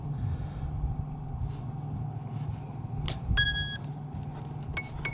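The battery is plugged into an electric RC airplane with a sharp click about three seconds in. The ESC answers through the brushless motor with a short start-up chord of tones, then four quick, evenly spaced beeps near the end.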